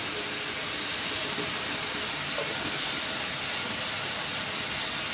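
Bathroom faucet running a steady stream of water into a sink basin filling with sudsy cleaning solution, a constant even hiss.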